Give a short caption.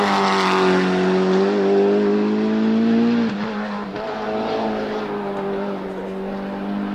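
Tuned Mitsubishi Lancer Evo's turbocharged 4G63 four-cylinder at full throttle on a hillclimb run, its engine note rising as the car nears.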